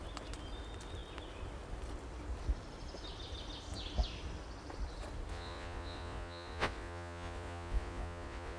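Small forest birds calling in short, high twittering phrases, several times, over the dull thuds of footsteps on a forest path. One sharp click, like a twig snapping, comes about six and a half seconds in.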